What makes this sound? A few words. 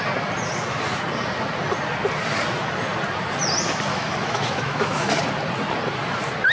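monkey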